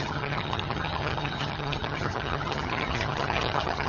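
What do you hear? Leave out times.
Thick mutton pepper curry gravy bubbling steadily in a kadai as it is left to boil down and thicken.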